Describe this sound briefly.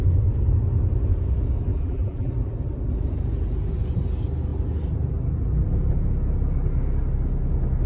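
Low, steady rumble of a car's engine and road noise heard from inside the cabin while creeping along in heavy traffic.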